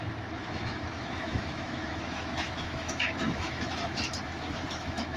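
A vehicle's engine running at low speed, heard from inside the cab as it creeps through the shuttle train's wagons, with a few light clicks and knocks in the second half.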